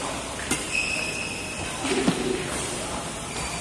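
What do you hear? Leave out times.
Badminton rally.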